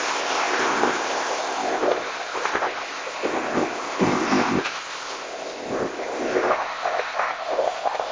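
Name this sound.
ocean surf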